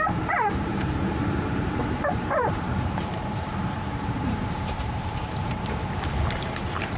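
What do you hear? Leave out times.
A puppy whimpering in short, high calls that slide in pitch.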